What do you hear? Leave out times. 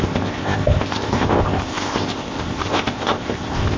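A crab pot being hauled from the sea over a boat's side: water splashing and streaming off the pot, with scattered knocks of pot and rope against the hull, over wind on the microphone.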